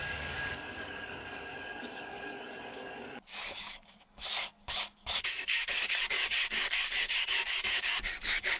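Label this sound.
sandpaper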